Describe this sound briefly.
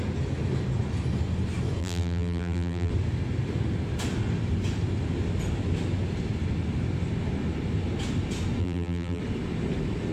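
Intermodal freight train of pocket wagons carrying semi-trailers rolling past at speed.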